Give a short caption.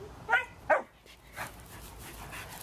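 Dogs playing rough on grass: panting and scuffling.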